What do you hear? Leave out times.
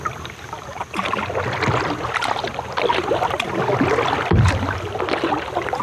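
Rain falling on a plastic kayak and the river surface: a dense spatter of small drop ticks over a steady hiss.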